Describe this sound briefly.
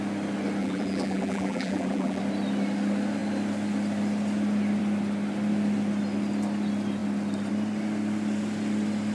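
A boat engine running at a steady, unchanging pitch, over a light hiss of background noise.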